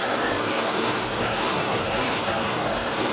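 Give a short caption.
Small waterfall cascading down a rocky slope: a steady, unbroken rush of falling and splashing water, bright and hissing, that never changes in level.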